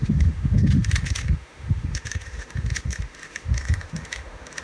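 3x3 Rubik's cube being turned by hand through a PLL algorithm: a quick series of light plastic clicks and clacks as the layers snap round, over low handling thumps.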